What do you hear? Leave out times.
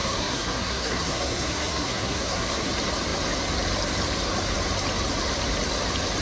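Steady outdoor ambient noise: a low, even rumble with a faint hiss above it, and no distinct events.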